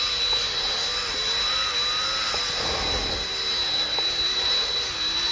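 Cordless drill running as it turns the shaft of a homemade auger honey pump, its motor whine wavering up and down in pitch as the trigger speed shifts. Right at the end the pitch starts to rise as the drill speeds up.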